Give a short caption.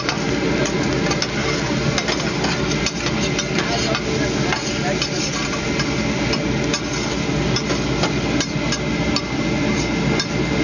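Egg fried rice sizzling on a flat steel teppanyaki griddle while metal spatulas scrape and clack against the plate, stir-frying and turning the rice. Frequent sharp clicks of the spatulas sound over a steady sizzle.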